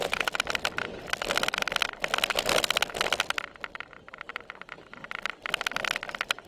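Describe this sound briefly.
Cyclocross bike with a seat-mounted camera, ridden hard over bumpy grass and dirt: a dense, continuous rattle and clatter from the bike and camera mount, with tyre and drivetrain noise. It gets louder in several stretches as the ground gets rougher.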